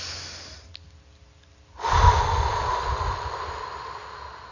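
A man breathing audibly into a close microphone: a softer breath at the start, then about halfway through a long, deliberate exhale that is loudest at its onset and fades away slowly.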